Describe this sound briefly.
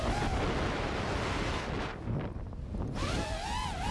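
Five-inch FPV quadcopter's Lumenier 2206 2350kv brushless motors and three-blade props whining.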